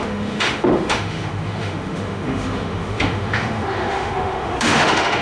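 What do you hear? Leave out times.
A handful of sharp knocks or clacks over a low, steady hum.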